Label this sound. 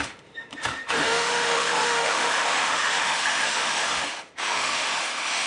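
cordless ratchet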